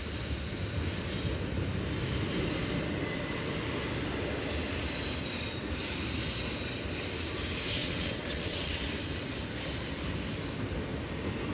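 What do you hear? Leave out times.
Double-stack intermodal well cars of a CN freight train rolling past close by.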